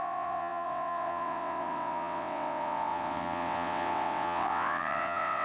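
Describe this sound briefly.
A fire engine's diesel runs louder and louder as the truck pulls away.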